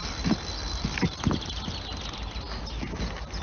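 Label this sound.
ambience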